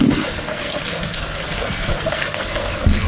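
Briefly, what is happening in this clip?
Water trickling steadily from the aquaponics pipes into the fish pond.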